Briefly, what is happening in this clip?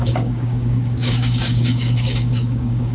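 Kitchen knife slicing through red bell pepper on a wooden cutting board.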